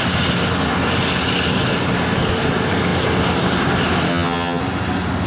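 Union Pacific Challenger steam locomotive passing with its train: a steady heavy rumble and hiss, easing slightly about two-thirds of the way through.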